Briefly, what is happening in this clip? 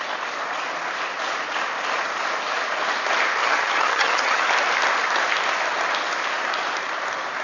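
Audience applauding.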